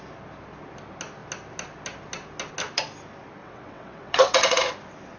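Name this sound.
pliers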